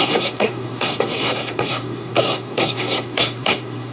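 Chalk writing on a blackboard: scratchy strokes broken by sharp taps as the chalk meets the board, about two taps a second.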